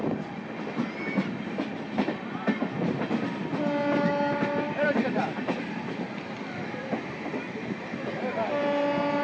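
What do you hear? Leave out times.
An Amrit Bharat Express coach running at speed, its wheels clattering over rail joints and points.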